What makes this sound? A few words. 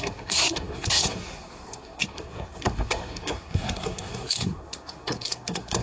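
ratchet wrench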